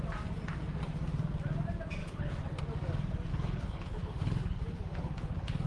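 Busy street sounds: people talking around the stalls over a steady low rumble, with scattered short knocks and clatters.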